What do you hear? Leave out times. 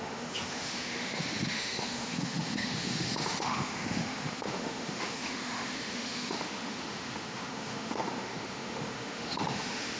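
Tennis ball being hit back and forth in a baseline rally, racquets including a Wilson K Blade Tour 93 strung with Solinco Tour Bite, with the ball bouncing on a hard court.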